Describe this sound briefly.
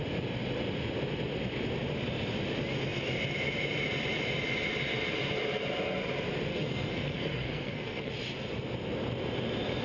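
Fiat Punto GT's turbocharged 1.4 four-cylinder engine driving and accelerating, with a faint rising turbo whistle at times over wind buffeting on the microphone and tyre noise on wet asphalt.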